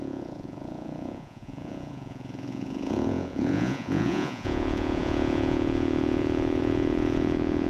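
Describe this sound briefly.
Single-cylinder four-stroke dirt bike engine running, with a couple of rising revs.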